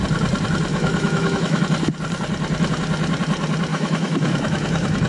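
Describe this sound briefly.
Tohatsu 6 hp four-stroke outboard motor running in gear at low speed in a test tub of water during its break-in run, the propeller churning the water.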